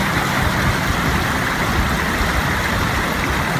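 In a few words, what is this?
creek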